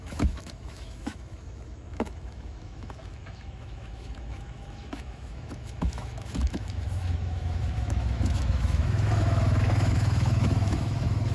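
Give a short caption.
A motor vehicle passing by.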